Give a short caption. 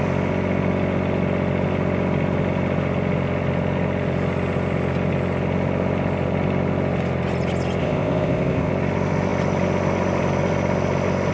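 Bobcat 418 mini excavator's diesel engine running steadily, with a few short knocks from the shovel handle and track.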